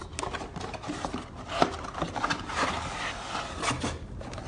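Cardboard packaging being opened: a flap pulled open, then an inner box sliding out of its cardboard sleeve. It makes irregular scraping, rubbing and clicking, with one sharper click about two seconds in.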